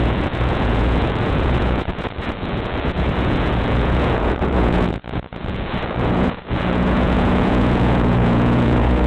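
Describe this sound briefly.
Quadcopter's electric motors and propellers running, heard close up through the drone's onboard camera microphone.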